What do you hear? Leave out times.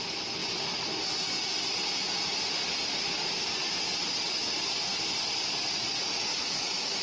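Band sawmill running and cutting lengthwise through a mahogany beam, loud and steady throughout.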